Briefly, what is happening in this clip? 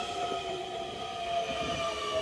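DSB Øresundstog (class ET) electric multiple unit running along the tracks with a rumble.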